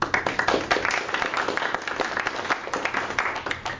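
Audience applauding, a dense patter of many hands clapping that starts right away and is cut off abruptly near the end.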